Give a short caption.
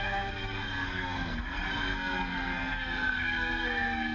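Triumph Daytona sport-bike engine heard onboard at speed on a race track.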